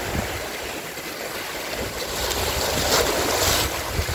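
Sea waves washing and breaking over breakwater rocks: a steady hiss of surf that swells up about two and a half seconds in and eases off near the end.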